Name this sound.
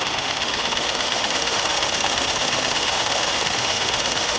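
engine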